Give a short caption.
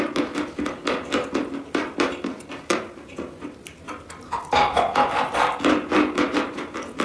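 A bar of chalk coated in black cream being bitten and chewed: crisp, irregular crunching in clusters, with quieter stretches between.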